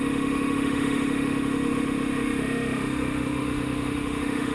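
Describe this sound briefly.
Motorcycle engine running steadily at cruising speed, with wind and road noise.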